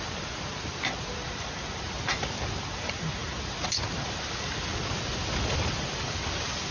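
Strong wind blowing and buffeting the microphone, with a few sharp clicks scattered through, the loudest about four seconds in.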